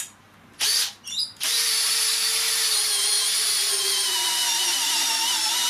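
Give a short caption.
Makita 40V HP001G cordless hammer drill turning an earth auger bit into the ground.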